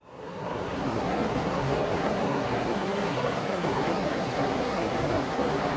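Steady wash of surf breaking on a sandy beach, fading in after about half a second of silence.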